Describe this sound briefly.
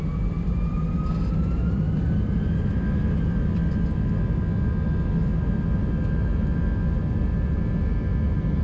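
Airbus A319 jet engines heard from inside the cabin, spooling up to takeoff thrust.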